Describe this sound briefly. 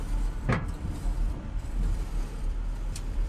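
Ram 1500 Classic pickup crawling slowly over slickrock with a steady low rumble.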